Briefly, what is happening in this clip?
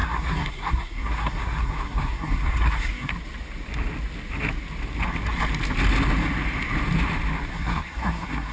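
Wind rushing over the microphone and a steady low rumble of a bike trailer rolling on pavement behind a bicycle, with scattered small rattles and knocks from the trailer over road bumps.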